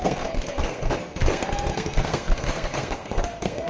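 A string of firecrackers bursting in rapid, irregular pops, with a crowd of people shouting over them.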